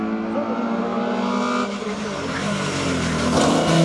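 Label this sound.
race car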